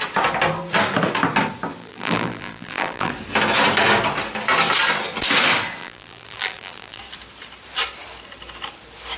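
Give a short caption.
Thin sheet metal being worked by hand: a file scraping along its cut edge, and the sheet clattering and knocking against the bench in irregular bursts.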